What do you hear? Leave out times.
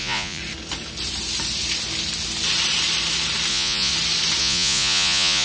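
Steak strips with onion and peppers sizzling as they fry in a skillet, turned with metal tongs.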